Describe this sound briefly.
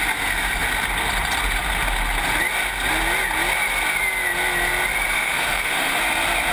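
Dirt late model race car's V8 engine at racing speed, heard from inside the cockpit, its pitch rising and falling as the car goes around the track.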